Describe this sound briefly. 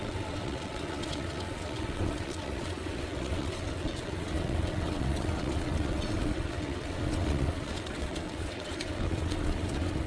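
Tractor engine running steadily while pulling a John Deere MaxEmerge Plus row-crop planter, with the planter's row units clattering over the soil.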